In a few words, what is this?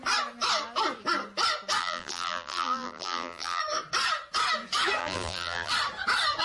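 dog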